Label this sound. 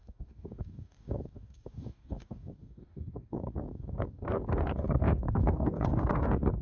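ice fishing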